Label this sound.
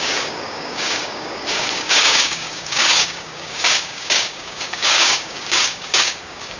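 rustling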